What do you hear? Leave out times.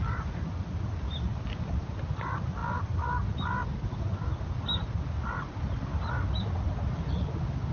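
Ravens calling, a series of short harsh croaks in quick runs, with a few brief high chirps and a low steady rumble underneath.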